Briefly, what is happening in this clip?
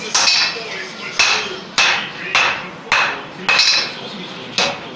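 Hand hammer striking red-hot steel on an anvil, forging a dotted decorative texture into the metal.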